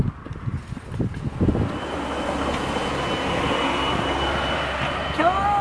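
A road vehicle passing close by, its noise swelling from about two seconds in and holding for a few seconds, with a faint thin whine in it. Footsteps on pavement in the first couple of seconds, and a woman's voice begins near the end.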